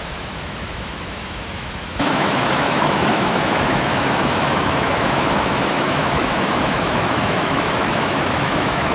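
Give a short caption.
Waterfall rushing as a steady hiss.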